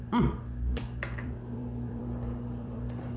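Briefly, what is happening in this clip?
A person eating: faint clicks and mouth noises while chewing.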